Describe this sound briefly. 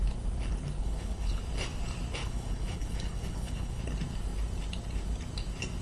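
Chewing and crunching of crisp matcha Pocky biscuit sticks close to the microphone.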